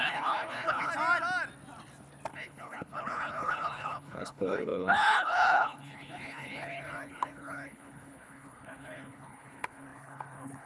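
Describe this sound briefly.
Players' voices shouting and calling across an ultimate frisbee field, with words that can't be made out.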